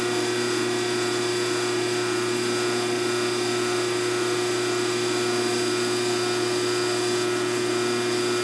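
Phase-A-Matic rotary phase converter running with a steady hum.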